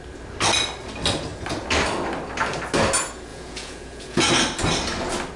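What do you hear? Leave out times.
Dishes clinking and clattering in a dishwasher's racks as the dishwasher is handled, a run of separate knocks and clinks.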